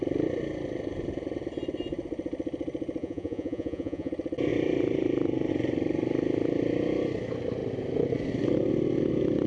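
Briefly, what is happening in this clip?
Motorcycle engine running under way, heard from the bike itself with wind rush on the microphone. The engine note shifts with throttle and gear changes.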